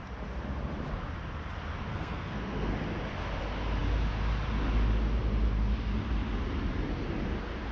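Road traffic passing along a city street: a steady wash of tyre and engine noise with a low rumble that swells in the middle as vehicles go by.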